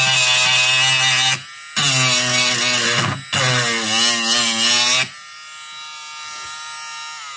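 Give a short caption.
Cordless mini rotary tool's small motor whining as its pink grinding stone works the edge of a wooden board. It runs in several loud stretches with a wavering pitch and runs more quietly between them.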